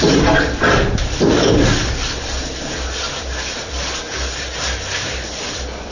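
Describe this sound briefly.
A hand smearing a wet cow-dung and soil mix across an earth floor.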